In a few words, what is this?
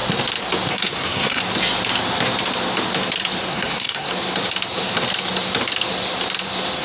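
ratchet wrench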